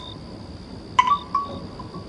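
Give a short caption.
A few sharp clicks.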